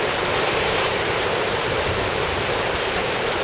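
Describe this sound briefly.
Steady rushing of a shallow river running over stones.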